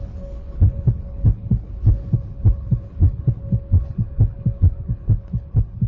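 Intro of a hip-hop dance track: deep bass thumps in pairs like a heartbeat, about one pair every 0.6 seconds, over a steady high hum. The beat cuts off suddenly near the end, leaving a short silence.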